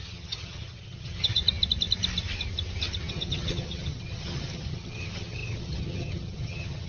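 A small bird calls a fast run of short, high notes, about seven a second, for a couple of seconds, then gives a few fainter, lower chirps, over a low rumble.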